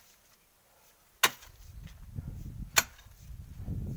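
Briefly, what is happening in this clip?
Pick strikes on hard earth and stone at the bottom of a hand-dug well shaft.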